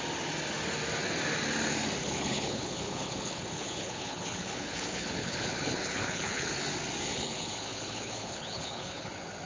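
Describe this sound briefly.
Diesel engines of heavy trucks running close by as they pass in traffic.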